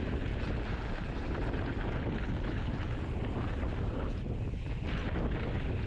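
Wind buffeting an action camera's microphone while a mountain bike descends a loose dirt trail at speed, with a steady rush of tyre and trail noise.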